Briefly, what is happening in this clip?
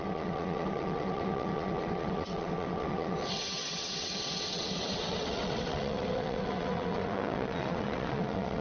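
New England Central diesel locomotive 3845 running as it pulls a freight train past, its engine drone steady.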